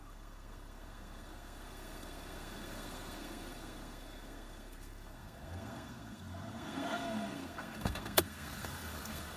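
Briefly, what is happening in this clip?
A car's engine idling with a steady low hum, heard from inside the car with the door open.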